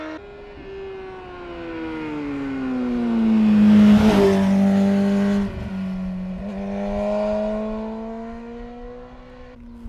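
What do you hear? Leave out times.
Honda CBR600RR's inline-four engine through an Arrow Indy Race full-system race exhaust. It first revs in quick repeated rises and falls. After a cut it accelerates along the road, its pitch climbing through the gears and dropping at each shift.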